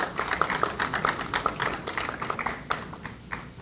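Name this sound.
applause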